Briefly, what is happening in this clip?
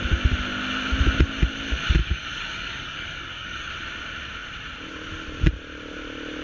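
Beta 350 four-stroke enduro motorcycle ridden on a rough dirt trail, the engine revving up and falling back again and again as the rider works the throttle.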